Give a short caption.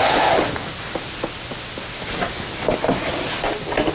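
Cotton fabric rustling as it is gathered and fed under a sewing machine's foot, with a few small clicks and taps from handling the machine and pins.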